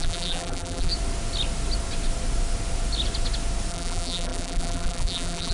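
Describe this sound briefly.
Small garden birds chirping.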